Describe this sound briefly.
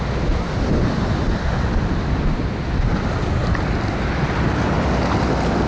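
Surf washing up the beach in the shallows, with wind rumbling on the microphone.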